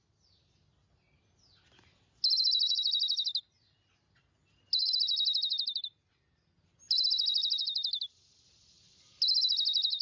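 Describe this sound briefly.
Asian pied starling (jalak suren) singing hard.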